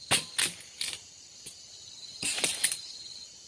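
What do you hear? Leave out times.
A long-handled harvesting blade hacking at oil palm fronds and frond bases: a dozen or more sharp chopping strikes at irregular intervals, with rustling between them. Insects drone steadily and high-pitched underneath.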